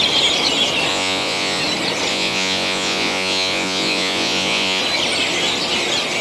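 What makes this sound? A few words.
songbirds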